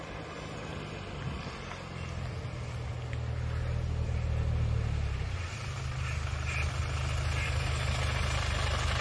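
Otokar midibus's diesel engine running as the bus drives slowly closer, growing steadily louder, with a brief dip in the engine sound about five seconds in.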